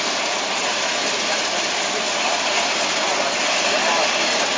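Steady racetrack din: engines idling under a murmur of distant voices, with no sudden sounds.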